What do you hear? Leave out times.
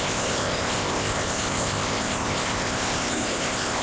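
Steady, unbroken rushing of a swollen, muddy creek in flood.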